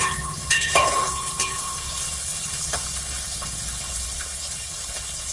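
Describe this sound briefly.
Sliced onions sizzling steadily in hot refined oil in a metal pot, frying to a light brown.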